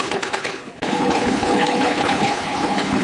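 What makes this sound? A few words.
hammer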